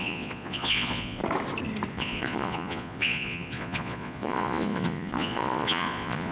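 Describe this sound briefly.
A tennis rally on an indoor hard court.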